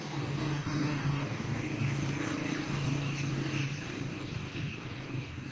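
A motor vehicle's engine passing: a low hum that swells around the middle and fades away, over general outdoor noise, with a brief high-pitched tone near the end.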